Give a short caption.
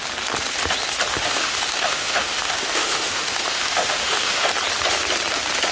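Rain falling faintly on garden plants: an even hiss with many small drop ticks scattered through it.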